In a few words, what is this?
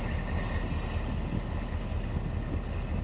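truck engine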